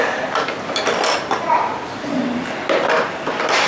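A few faint, light clicks and taps of wooden coloured pencils being handled and knocking together, scattered across a few seconds of near quiet.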